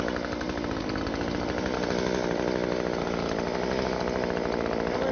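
Handheld power cutting tool running steadily at a near-constant pitch.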